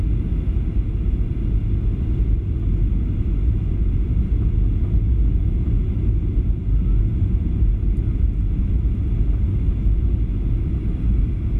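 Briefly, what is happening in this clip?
Steady cabin rumble of a Boeing 737-800 airliner on approach, from its CFM56 turbofan engines and the airflow past the fuselage, with a faint steady high whine above it.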